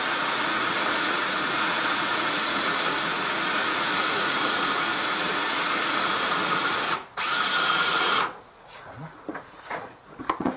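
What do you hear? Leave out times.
Electric drain-cleaning machine running steadily, its spinning cable working through a kitchen sink drain clogged with black grease.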